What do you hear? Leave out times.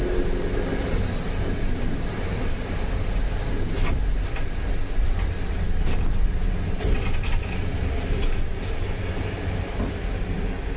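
Mercedes-Benz Citaro C2 LE city bus heard from inside the cabin, its engine and drivetrain rumbling as it drives.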